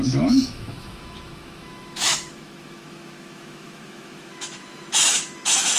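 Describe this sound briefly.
A man laughs, the camera is handled with knocks and rustling.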